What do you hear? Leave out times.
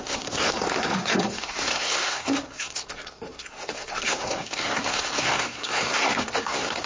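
Plastic wrapping being crumpled and pulled around a stainless steel sink, crinkling and rustling in quick crackles.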